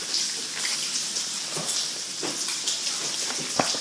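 Steady faint hiss with a few soft handling knocks as a spiral sketchbook is held up and moved, and one sharp click near the end as it is set back down on the stone tabletop.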